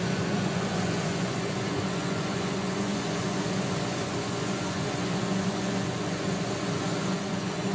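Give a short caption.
A MIDAS 300 dry separation table running, giving a steady machine hum with a hiss over it as granulated copper moves across and pours off its deck. It starts suddenly and stays even.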